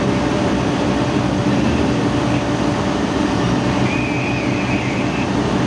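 Steady drone of fire apparatus engines running and pumping water, a constant hum under a broad rush of noise. A faint wavering high tone comes in briefly about two-thirds of the way through.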